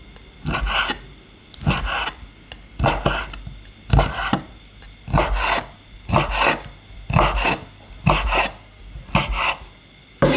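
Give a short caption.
Hands pulling apart and handling cooked octopus on a wooden cutting board, with irregular rubbing and scraping sounds.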